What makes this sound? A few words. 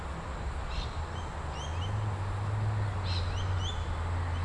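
bird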